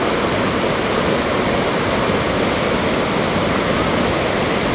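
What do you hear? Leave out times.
Steady rushing of a small stream's current flowing over shallows.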